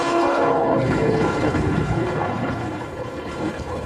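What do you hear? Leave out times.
Leslie RS3L three-chime air horn on a Norfolk Southern locomotive.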